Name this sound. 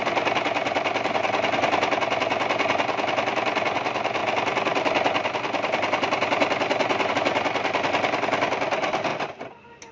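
sewing machine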